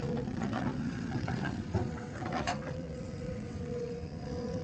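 JCB 3DX backhoe loader's diesel engine running steadily under load, with a steady high whine over the rumble. Soil pours from the bucket into the steel tractor trolley with scattered knocks early on, and two sharp clanks come about two and a half seconds in.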